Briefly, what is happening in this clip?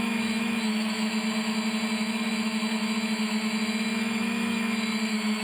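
3DR Iris+ quadcopter's four electric motors and propellers buzzing steadily in flight, heard close up through the camera carried on the drone.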